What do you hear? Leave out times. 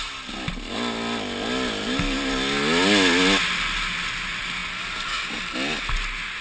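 Dirt bike engine revving up and down again and again with the throttle, its pitch rising and falling over and over.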